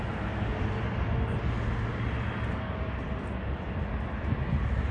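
Steady jet aircraft noise: a continuous low rumble and hiss of jet engines with a faint steady hum, holding level throughout.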